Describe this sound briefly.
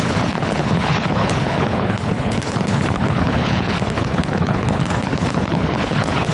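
Aerial fireworks display with many shells bursting at once: a dense, unbroken crackle of sharp pops and bangs over a steady low rumble.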